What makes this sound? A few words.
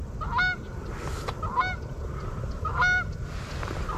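goose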